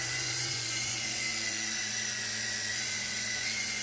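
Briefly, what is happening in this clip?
Silverlit toy RC helicopter in flight, its small electric motors and twin coaxial rotors making a steady high whine that wavers slightly in pitch, over a lower hum.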